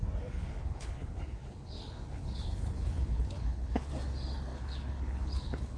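Small birds chirping on and off over a low outdoor rumble, with a couple of faint clicks.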